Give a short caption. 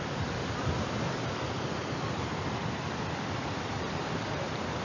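Fountain water splashing into a pool: a steady, even rush of falling water.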